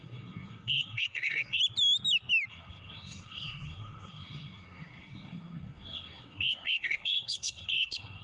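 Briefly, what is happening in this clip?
Oriental magpie-robin (kacer) singing.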